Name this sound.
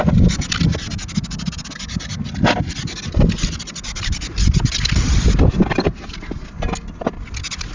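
wire brush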